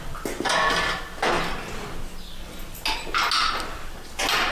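Steel barn stall railings clanking and rattling as they are handled: about six sharp metallic knocks at irregular intervals, each with a short ring, the loudest about half a second in.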